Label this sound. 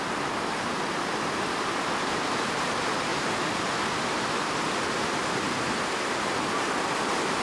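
ocean waves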